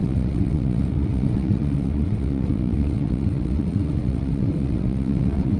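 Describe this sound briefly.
Steady cabin noise inside an Airbus A320-200 descending on approach to land: an even, deep rumble of engines and rushing air with no distinct events.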